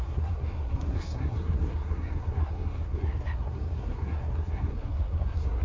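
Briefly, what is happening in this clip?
Bristol LS coach's underfloor diesel engine heard from inside the saloon, running steadily with a low drone.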